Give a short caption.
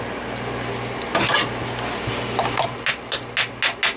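Parts of an oscillating fan being handled during disassembly: a few scattered clicks.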